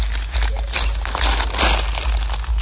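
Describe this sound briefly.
Plastic litter and trash crinkling and crunching underfoot as someone walks through a rubbish dump, with a steady run of small crackles and dull low thuds.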